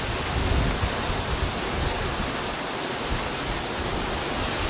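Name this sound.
wind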